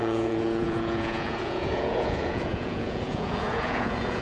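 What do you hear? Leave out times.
AS532 Super Puma helicopter's twin turbines and main rotor running loud and steady through a display manoeuvre.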